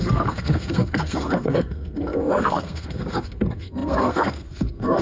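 Small dog making a run of short grunting, growling noises, coming in irregular bursts, as it rubs its head against a doormat.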